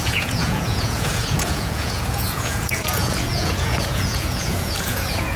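Birds chirping in short, repeated high calls over a low steady rumble, with a few light clicks and one sharp click about three seconds in.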